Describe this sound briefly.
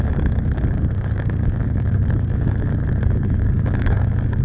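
Motorcycle engine running while riding, a steady low rumble that eases and picks up again through the ride.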